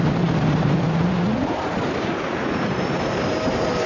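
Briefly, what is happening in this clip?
FPV quadcopter's electric motors and propellers heard through its onboard camera: a loud, steady rush of prop wash and air with whining motor tones that rise and fall as the throttle changes.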